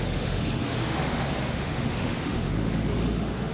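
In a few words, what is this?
wind and boat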